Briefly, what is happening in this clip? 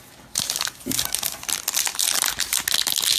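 Crinkling and tearing of a trading card pack's wrapper as it is ripped open and handled.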